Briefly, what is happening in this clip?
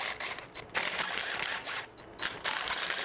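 Cordless DeWalt 20V impact driver hammering in a long series of short bursts with brief pauses between, backing off the PB Blaster-soaked exhaust header flange nuts on a motorcycle engine.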